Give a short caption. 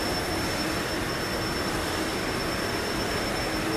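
Steady drone of factory machinery in a large workshop hall.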